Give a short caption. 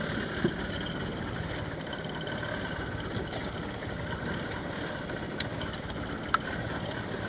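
Steady drone of a fishing boat's engine with water noise, broken by a few short, scattered knocks and clicks.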